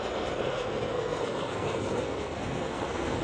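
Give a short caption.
A Boeing 787-9 twin-engine jet airliner passing low on final approach.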